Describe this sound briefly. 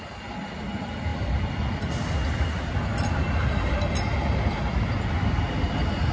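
LA Metro light-rail train's bell ringing in a quick, even run of dings as the train moves through the intersection.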